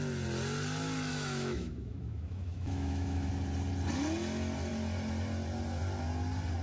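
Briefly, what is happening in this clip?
Drag-racing cars revving hard and launching at the strip, the engine pitch repeatedly climbing and falling back as they rev and pull away, including a burnout. The sound breaks off sharply a few times where separate runs are cut together.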